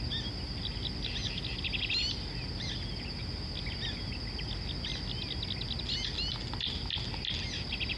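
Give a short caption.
Wild birds calling again and again, with short sharp chirps and quick trills in clusters, over a steady high-pitched insect drone.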